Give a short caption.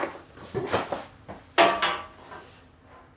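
Several sharp wooden and metal knocks and clunks as LVL riser blocks are set under the corners of a planer's steel stand.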